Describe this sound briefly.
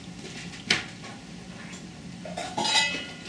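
A small bowl knocked and clinked against a plastic high-chair tray by a toddler's hands.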